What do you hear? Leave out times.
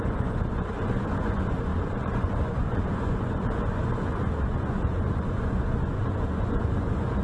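Honda SP125's single-cylinder engine running flat out at highway speed, with strong wind rush on the microphone.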